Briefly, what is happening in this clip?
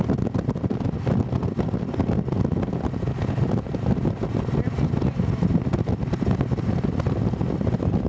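Motorcycle riding at road speed: steady wind rush over the microphone mixed with the engine's low running noise.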